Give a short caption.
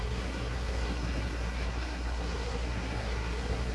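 Steady low rumble of wind and road noise picked up by a camera on a moving bicycle.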